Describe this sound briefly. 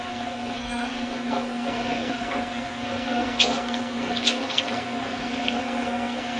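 Sharp taps and knocks of a mason's tool on Belgian block stones being set into place.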